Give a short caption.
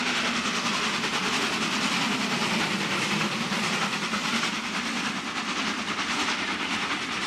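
LNER V2 2-6-2 steam locomotive No. 60800 'Green Arrow' passing at speed with a train of coaches.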